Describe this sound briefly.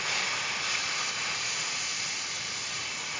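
Oxy-fuel cutting torch hissing as it burns through a seized steel track-shoe bolt on an excavator track. The rushing hiss is steady and swells and eases a few times.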